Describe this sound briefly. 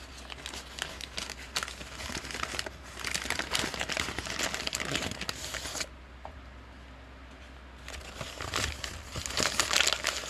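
Paper bag being crinkled and crumpled by hand in irregular stretches.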